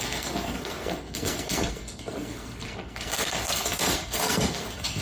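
Gift wrapping paper being torn and crinkled in short crackling rustles, busier from about three seconds in.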